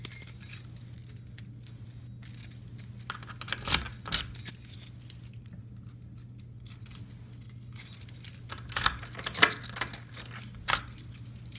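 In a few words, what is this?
keys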